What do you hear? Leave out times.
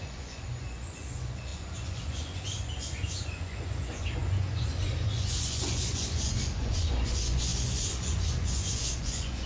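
Small birds twittering in rapid high-pitched bursts, in two stretches.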